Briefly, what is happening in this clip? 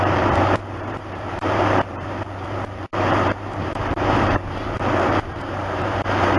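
Steady rushing noise over a constant low hum, picked up by an outdoor security camera's microphone.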